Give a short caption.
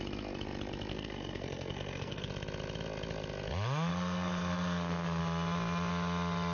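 Dnipro-M two-stroke petrol chainsaw ripping a log lengthwise along the grain.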